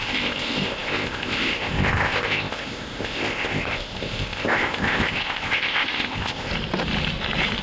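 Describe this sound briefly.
Wind buffeting the microphone of a mountain bike's action camera over the rolling noise of the tyres.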